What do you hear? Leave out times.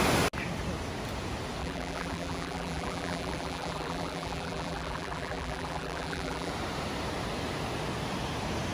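Montmorency Falls: the steady rush of a large waterfall, loud and close.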